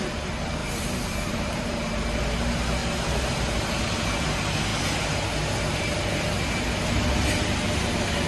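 City street traffic: a heavy vehicle's engine rumbles close by with a faint steady whine, and the noise grows slightly louder. A sudden sharp click sounds just after the start.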